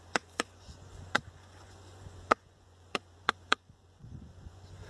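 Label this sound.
knocking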